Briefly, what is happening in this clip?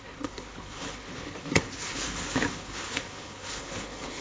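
Small plastic clicks and knocks of wires and the trigger switch being pressed into an open plastic drill housing, with faint rustling of nitrile gloves.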